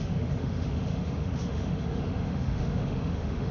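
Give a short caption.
Volvo 7900 Hybrid city bus on the move: a steady rumble of road and drivetrain noise.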